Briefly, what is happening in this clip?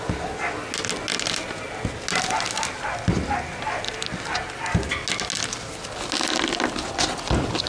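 Irregular crunching and crackling as a whole pomegranate is squeezed and kneaded in the hands, crushing the seeds inside to free the juice.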